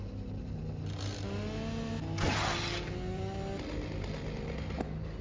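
Chainsaw revving, its pitch climbing, with a loud harsh burst of noise about two seconds in as it bites, over a steady low hum.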